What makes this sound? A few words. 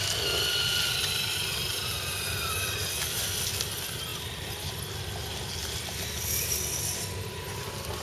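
RC truck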